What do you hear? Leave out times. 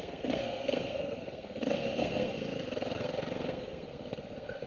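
KTM 450 XC-W dirt bike's single-cylinder four-stroke engine being ridden hard, the revs rising and falling with the throttle.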